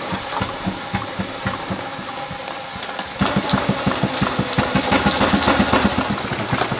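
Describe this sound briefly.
Scale model showman's steam traction engine running.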